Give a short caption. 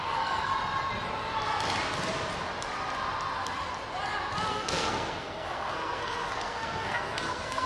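Sports hall ambience: background voices chattering throughout.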